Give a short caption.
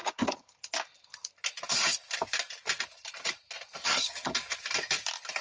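Sheet-metal housing of a dryer heating element being unscrewed and pried open by hand: irregular metallic clinks, scrapes and rattles.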